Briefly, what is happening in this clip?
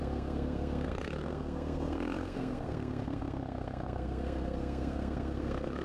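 A sport ATV engine running under way, its pitch stepping up and down as the rider works the throttle and gears, with scattered short clattering knocks over rough ground.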